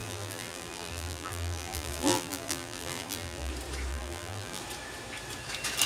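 Scattered light clicks and knocks of a laptop motherboard and plastic chassis parts being handled as the board is unclipped and lifted out, the sharpest about two seconds in and near the end, over a low hum that comes and goes.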